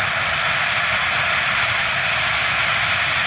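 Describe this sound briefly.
Antonov An-124-100's four D-18T turbofan engines running at low taxi power.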